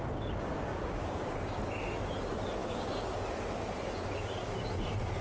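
Airbus A330-300 twin jet engines heard from beside the runway: a steady, loud rumble and rush that eases off slightly as the aircraft moves away.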